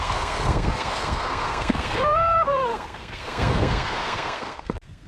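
Wind rushing over an action camera's microphone and skis scraping over packed snow while skiing. A brief call that rises and falls comes about halfway, and the rushing noise drops off near the end.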